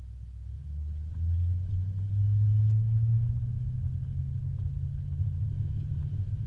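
Low engine and road rumble of a vehicle driving slowly, heard from inside the cabin. It swells about one and a half seconds in, then settles to a steady drone.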